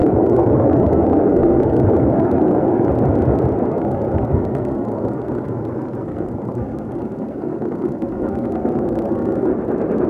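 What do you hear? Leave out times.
Steam locomotive working hard, hauling a passenger train up a long gradient.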